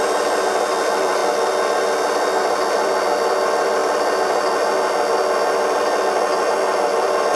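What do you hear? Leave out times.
Small electric hydraulic pump of a scale RC dump truck running with a steady rasping whir while the tipper body lowers.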